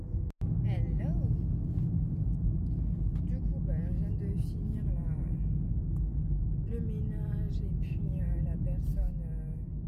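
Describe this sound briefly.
Steady low rumble of a car's engine and tyres heard from inside the cabin while driving.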